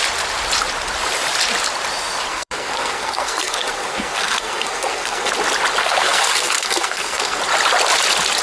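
Water splashing and trickling as a wicker basket is worked in shallow river water, with many small splashes and drips.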